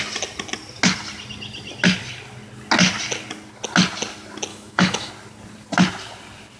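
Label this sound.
hammer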